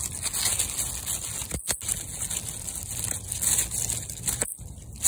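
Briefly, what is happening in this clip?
Fingers scraping and digging through loose soil and dry leaf litter, giving irregular rustling and crinkling.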